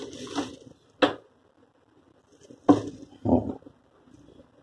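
Plastic packaging rustling as a pair of small laptop speakers and their cables are handled, then a sharp click and two short knocks as the speakers are set down on a desk.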